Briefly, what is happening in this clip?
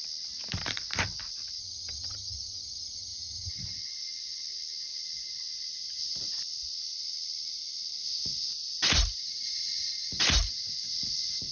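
A steady, high-pitched insect chorus, with a few light crinkles and clicks as the film lid is peeled off a plastic tray of luncheon meat.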